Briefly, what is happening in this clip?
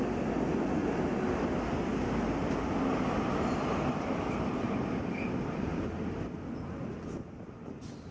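Tram running on street track, heard from the driver's cab: a loud, steady rumble of wheels on the rails and running gear.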